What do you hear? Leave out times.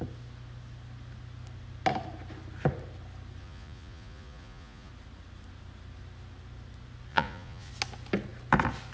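A handful of sharp taps from a stainless-steel mesh sieve of flour being tapped by hand and knocked over a plastic mixing bowl.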